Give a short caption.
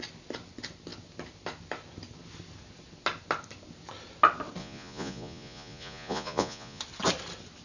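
Wooden spoon stirring a stew in an earthenware pot and scraping a clay mortar, with irregular clacks and knocks of wood on pottery.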